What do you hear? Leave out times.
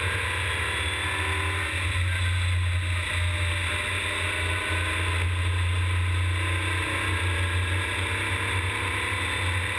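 Open-wheel race car engine at full speed, heard from a camera mounted on the car.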